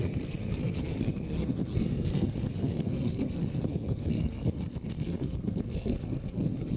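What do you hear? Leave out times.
Heavy wind buffeting on a helmet-mounted GoPro's microphone while riding a motorcycle at road speed: a dense, steady rumble with a faint steady engine note beneath it.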